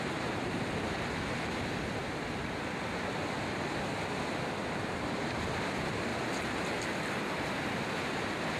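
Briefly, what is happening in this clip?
Ocean surf breaking and washing up on a sandy beach: a steady rush that swells and eases slowly from wave to wave.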